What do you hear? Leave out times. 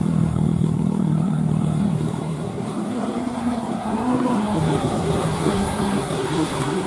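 Diesel container truck passing close by.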